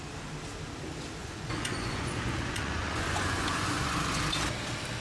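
Street ambience: a steady low rumble of passing traffic. In the middle, a few light clicks come over a slightly louder haze.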